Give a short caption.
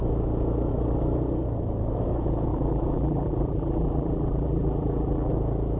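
Honda ATV engine running steadily under way, heard from the rider's seat.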